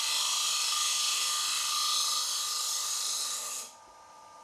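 Turnmaster square high-speed steel cutter in shear-cut position taking a finishing cut inside a wooden bowl spinning on a wood lathe: a steady hissing scrape that stops suddenly near the end as the tool comes off the wood, leaving only the faint sound of the lathe still running.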